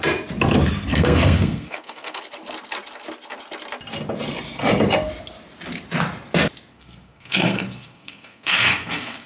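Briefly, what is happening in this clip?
Metal tools and parts clinking and clattering in irregular bursts as they are handled and set down.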